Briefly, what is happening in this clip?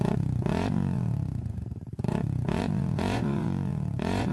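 Suzuki Raider R150 Fi's single-cylinder four-stroke engine, heard through its exhaust muffler, revved in quick throttle blips.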